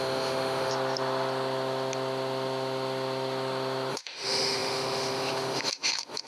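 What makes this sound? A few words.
air rifle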